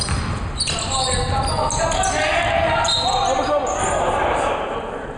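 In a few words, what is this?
basketball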